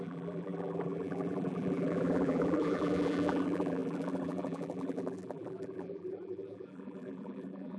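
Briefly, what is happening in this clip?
Gauge 1 model locomotives running on a garden railway. First a small tank engine passes close by.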